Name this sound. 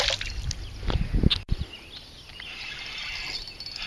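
fish splash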